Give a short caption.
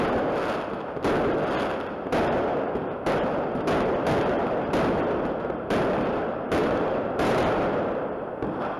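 Aerial fireworks shells going off.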